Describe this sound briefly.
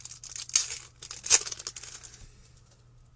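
Upper Deck hockey card pack wrapper crinkling as it is handled and torn open.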